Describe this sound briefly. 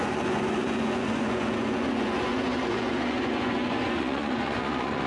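LORAM rail grinder train passing while grinding the rail.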